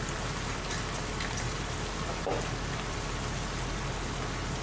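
Shredded beef for jangjorim sizzling and simmering in a frying pan: a steady hiss, with one short sharp sound about halfway through.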